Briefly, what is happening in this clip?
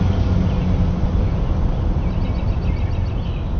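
An SUV driving away, its engine hum fading into the distance, with birds chirping.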